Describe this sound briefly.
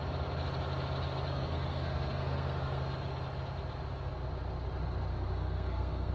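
Small single-engine propeller airplane's piston engine running at low taxi power, heard from inside the cockpit: a steady drone with small shifts in pitch as the plane rolls along the taxiway.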